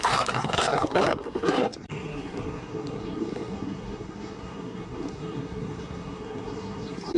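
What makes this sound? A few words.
tackle box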